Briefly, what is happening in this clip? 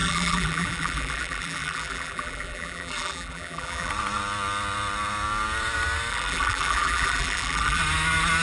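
Racing kart engine heard from on board, its note climbing as the kart accelerates and dropping away as it slows for corners, several times over.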